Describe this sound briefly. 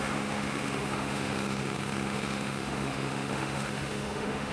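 Two farm tractors' diesel engines running flat out under heavy load as the tractors pull against each other in a tug-of-war.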